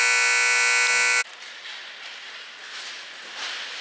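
Ice arena's game buzzer sounding one loud, steady blare that cuts off suddenly about one and a half seconds in. Quieter rink noise follows.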